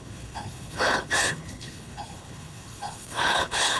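A woman's tearful, gasping breaths: two pairs of sharp breaths, about a second in and again near the end. Faint short beeps sound in the background.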